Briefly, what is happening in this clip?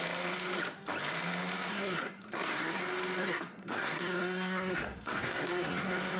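Girmi electric mini chopper pulsed by pressing down on its lid, chopping amaretti biscuits, almonds and chocolate.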